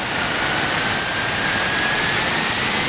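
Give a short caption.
Radio-controlled model jet heard from its own onboard camera.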